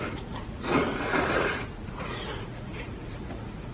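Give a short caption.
A man slurping ramyeon noodles: two long noisy slurps.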